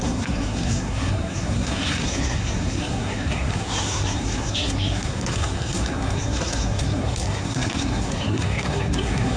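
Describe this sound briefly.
Outdoor river ambience: a steady low rumble with scattered light clicks and faint bird chirps.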